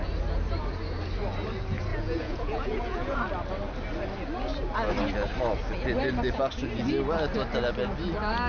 Brussels, Place Van Meenen, Brocante - Flea Market.